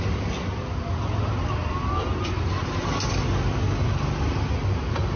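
Busy street ambience: a steady low rumble of road traffic with a few sharp clicks.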